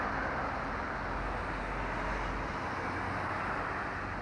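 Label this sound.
road traffic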